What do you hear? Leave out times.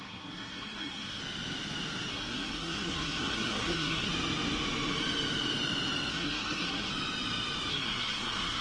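Madrid Metro Serie 8000 electric train pulling in and braking to a stop.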